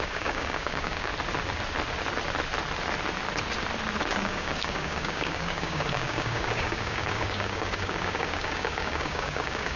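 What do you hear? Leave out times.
Steady rain falling on wet paving.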